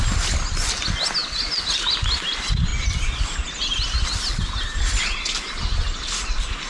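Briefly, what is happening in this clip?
Birds chirping on and off, over irregular low rumbles of wind gusting on the microphone.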